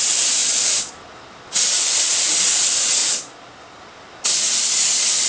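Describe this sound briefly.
Compressor-fed HVLP spray gun spraying urethane finish in short passes.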